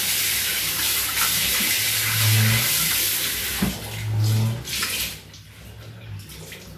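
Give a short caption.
Kitchen tap running into a sink while something is rinsed under the stream.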